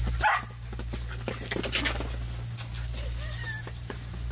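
A dog barks once, sharply, about half a second in, then a broom's bristles brush and tap across a plastic outdoor mat in short scratchy strokes as the dog snaps at it.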